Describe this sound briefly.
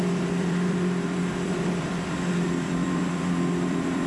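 Jet boat's outboard engine running steadily while under way.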